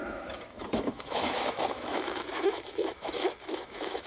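Crumpled paper towels rustling and rubbing as they are handled and wiped, after a single sharp click about a second in.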